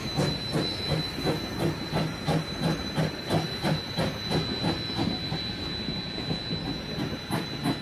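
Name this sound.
steam locomotive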